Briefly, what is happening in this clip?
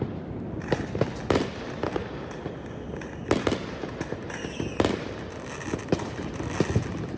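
Consumer fireworks going off in quick, irregular succession: a steady run of bangs and crackling bursts, with a few short whistles among them.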